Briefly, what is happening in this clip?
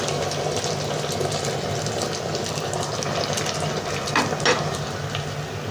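A vellai poori of rice and toor dal dough deep-frying in hot oil in an aluminium pot, with a steady sizzle.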